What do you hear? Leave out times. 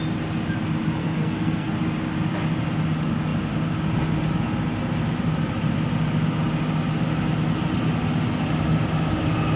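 Train departing slowly: a DE10 diesel-hydraulic locomotive's engine runs with a steady low hum over the rumble of the carriages.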